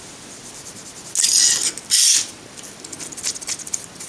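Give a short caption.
Cleaning glue off thin stainless steel plates with a citrus glue-remover spray and tissue: several short hissing bursts and clinks of metal on the steel bench.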